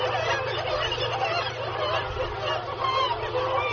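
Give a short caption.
Black-legged kittiwake nesting colony calling: a dense din of many overlapping calls.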